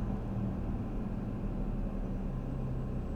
Sound effects > Vehicles
Ride in an old bus with a pickup microphone
1. Microphone attached to the window 2. Microphone attached to the side wall 3. Microphone attached to the floor Gear: - Tascam DR100 Mk3 - AKG C411 pickup microphone
Ride, Vehicles, Bus, AKGC411